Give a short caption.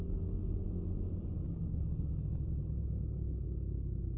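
Yamaha Aerox 155 scooter's single-cylinder, liquid-cooled 155 cc four-stroke engine running under way, heard raw without wind noise, together with road noise.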